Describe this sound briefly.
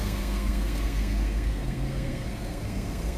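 A car driving on a city street, heard from inside the cabin as a steady low rumble of engine and road noise.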